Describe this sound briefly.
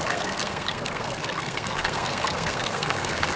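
Aquarium water trickling and splashing steadily, as from the tank's filter circulating the water, with a fine patter of small splashes.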